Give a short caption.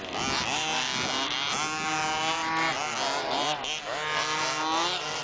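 Several large-scale petrol RC buggies racing together, their small two-stroke engines buzzing and revving, with many overlapping tones rising and falling as the cars accelerate, brake for corners and pass by.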